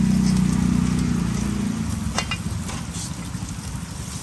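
Eggs sizzling in hot oil on a flat pan, with a metal ladle clinking against the pan a few times past the middle. A low rumble sits under the sizzle in the first half and fades.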